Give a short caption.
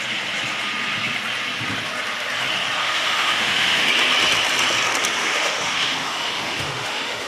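Model Class 105 DMU running on the layout's track.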